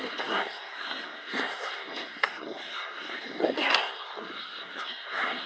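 Footsteps of a person walking on an outdoor path, irregular scuffs about once or twice a second, over a faint steady hiss.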